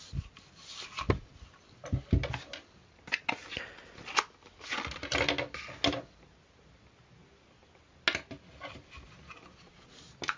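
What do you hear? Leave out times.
Hands handling an Anker PowerCore Essential 20000 power bank, its mesh pouch and cardboard box parts.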